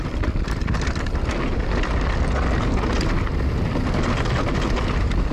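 Canyon Torque enduro mountain bike rolling fast down a dirt and grass trail: steady wind rumble on the camera's microphone, with the tyres crunching over the ground and frequent clicks and rattles from the bike.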